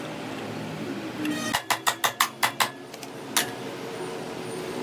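A quick run of about six sharp knocks, then a single one about a second later, over a steady hum.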